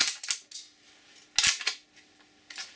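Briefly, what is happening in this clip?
FGC-6H hammer-fired 3D-printed airsoft replica firing on HPA: two sharp shots.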